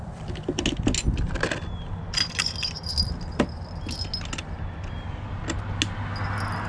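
Small twin metal fishing-rod bells jingling as they are handled, with clicks and clatter as they are taken out of a plastic tackle box. The bells ring clearly about two and a half seconds in for about a second, and again faintly near the end.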